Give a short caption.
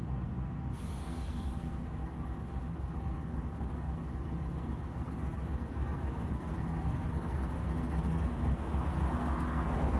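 Two GE AC4400CW diesel-electric locomotives heading an intermodal train, their engines running with a steady low rumble that grows louder as they approach and pass close by.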